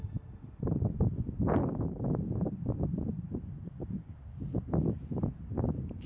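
Wind buffeting the camera's microphone: an uneven, gusting rumble that starts about a second in and keeps surging.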